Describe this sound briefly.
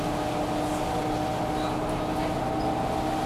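Interior sound of a Mercedes-Benz O530 Citaro city bus standing still with its diesel engine idling. It is a steady low rumble with a constant whine over it, heard inside the passenger cabin.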